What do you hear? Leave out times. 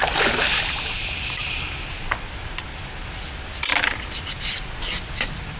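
A hooked rainbow trout splashing at the surface as it is played in on a fly rod.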